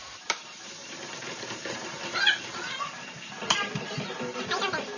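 Meatballs in tomato sauce sizzling in a skillet while a wooden spoon stirs and scrapes in the pan, with a couple of sharp knocks against the pan, about half a second in and about three and a half seconds in.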